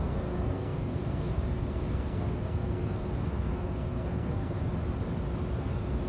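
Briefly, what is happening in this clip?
Gravity-feed spray guns hissing steadily as automotive paint is sprayed, over a constant low rumble and a steady hum.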